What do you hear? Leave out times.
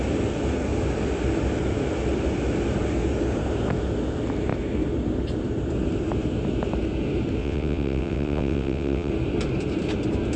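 Steady cabin noise of a jet airliner taxiing: a constant drone from the engines.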